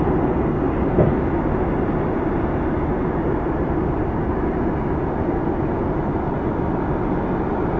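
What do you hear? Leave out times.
Vintage off-highway dump truck's diesel engine running steadily as the truck pulls slowly forward.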